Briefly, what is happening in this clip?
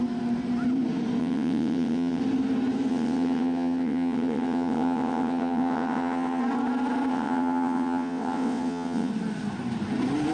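Several autocross race car engines running hard on a dirt track.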